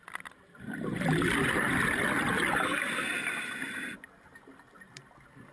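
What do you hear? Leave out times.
Underwater scuba breathing through a regulator.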